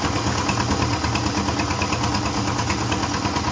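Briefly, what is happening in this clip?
Concrete mixer's engine running steadily with a chugging, knocking note as the drum turns.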